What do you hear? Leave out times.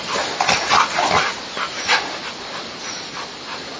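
Dogs play-fighting, a Great Dane among them.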